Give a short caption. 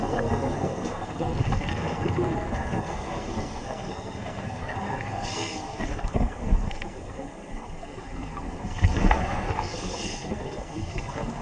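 Scuba divers' regulator exhaust bubbles gurgling, heard underwater.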